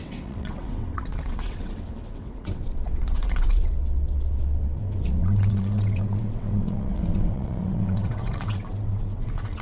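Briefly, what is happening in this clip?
Magpie bathing in a shallow water bowl.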